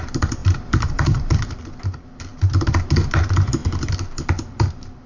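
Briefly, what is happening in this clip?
Typing on a computer keyboard.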